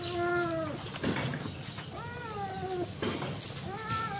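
A cat meowing three times, each meow about a second long with a slight rise and fall in pitch.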